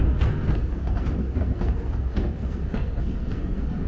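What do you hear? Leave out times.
Steady low rumble of a moving vehicle heard from on board, with scattered light clicks and rattles over it.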